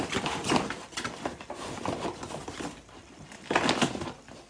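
Stiff recycled sailcloth rustling as a sewn tote bag is pushed and pulled by hand to work its corners right side out. It comes in uneven bursts, strongest at the start and again about four seconds in, with a quieter moment just before.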